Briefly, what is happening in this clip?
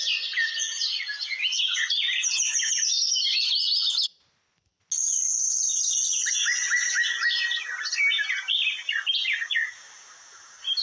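Many small birds chirping and twittering in a dense, overlapping chorus of quick high calls.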